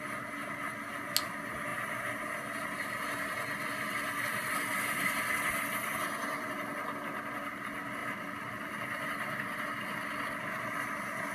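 1966 Sunbeam Tiger's V8 engine idling steadily, with one sharp click about a second in.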